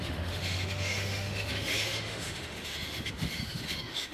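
Many birds chirping and calling over a steady low rumble. A low steady hum underneath stops about halfway through.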